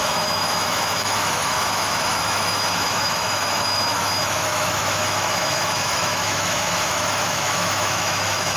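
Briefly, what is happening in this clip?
Motorized dog grooming brush (Auto Dog Brush) running with suction through its attached vacuum hose as it is worked through a Rough Collie's long coat. It makes a steady rushing hum with a thin high whine and never cuts out.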